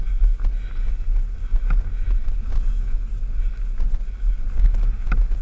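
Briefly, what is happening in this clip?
Mountain bike rolling fast over a rough, rutted dirt track, with wind buffeting the microphone as a constant low rumble and frequent knocks and rattles from the bike over bumps.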